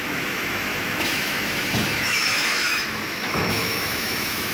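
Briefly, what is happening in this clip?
Global Edge HP20 pneumatic cross-cut saw running, a loud, steady machine noise.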